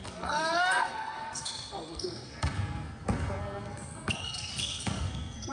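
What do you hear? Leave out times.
Basketball bouncing and being dribbled on a hardwood gym floor, as a run of short knocks, with players' voices calling out over it, echoing in a large gym hall.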